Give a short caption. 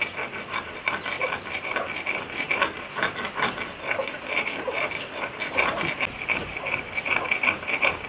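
A river-stone slab being shaped for a stone lithophone with a small hand tool.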